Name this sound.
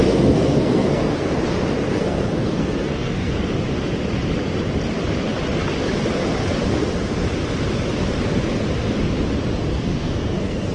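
ocean waves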